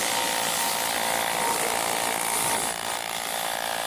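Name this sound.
welding arc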